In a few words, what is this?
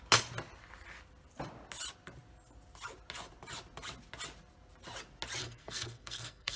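hand file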